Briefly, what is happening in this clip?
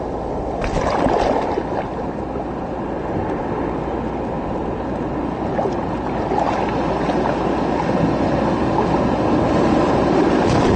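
Rough ocean surf washing over and around a camera at the waterline: continuous sloshing water, with several louder surges as waves break over it.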